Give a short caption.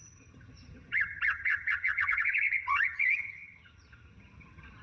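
White-rumped shama singing.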